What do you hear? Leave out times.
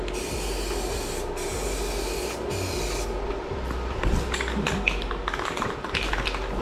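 Aerosol spray can of metallic silver paint hissing in short stop-start passes, in two runs.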